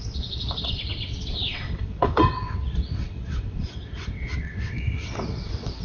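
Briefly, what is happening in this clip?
Kitchen knife chopping onion on a wooden chopping board: irregular sharp knocks, with songbirds singing throughout.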